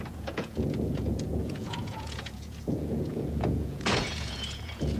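Film soundtrack of a station wagon being broken into and hot-wired: small clicks and knocks of glass and metal over a low steady hum, with a louder rushing burst about four seconds in.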